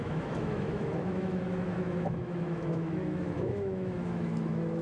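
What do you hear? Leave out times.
Ferrari 488 Pista's twin-turbo V8 running steadily under load at track speed, over tyre and road noise.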